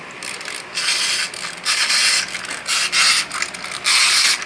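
Battery-powered toy fishing game running, its plastic gears rattling and clicking as the pond turns, coming in uneven bursts about once a second.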